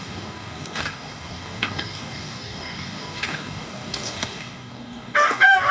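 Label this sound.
rooster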